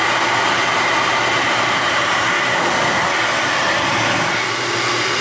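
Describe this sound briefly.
Electric air blower switched on and running steadily, a loud rush of air over a motor hum, forcing cold air through the oil filler opening of a GY6 scooter engine to blow the last of the old oil out of the crankcase.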